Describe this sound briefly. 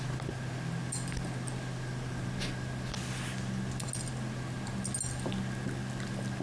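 A dog's collar jingling faintly in a few brief clusters of small metallic clinks as the dog moves its head, over a steady low hum.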